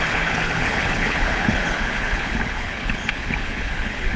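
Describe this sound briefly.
Road bike riding on tarmac, heard from a helmet-mounted GoPro: steady tyre and wind noise with a low rumble and a few light clicks and rattles from the bike.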